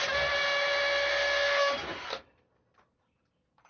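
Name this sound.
drill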